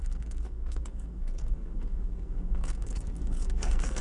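A person chewing French fries: irregular small crackly clicks from the mouth over a steady low hum.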